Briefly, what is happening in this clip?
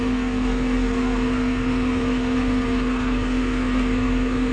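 Maize silage harvester running steadily while it cuts standing maize, heard from inside its cab: a constant, even-pitched machine drone with a dense rush of noise over it.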